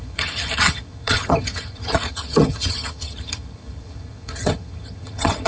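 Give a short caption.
Tarot cards being handled and picked up off a cloth-covered table: a scattering of faint, short rustles and clicks.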